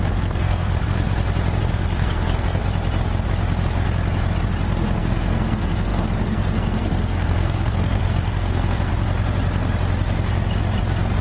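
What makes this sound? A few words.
tractor engine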